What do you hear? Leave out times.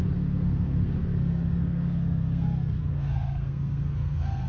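FPV quadcopter's motors whining.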